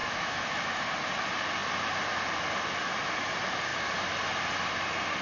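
Water fountain's jets and fine spray hissing steadily and evenly.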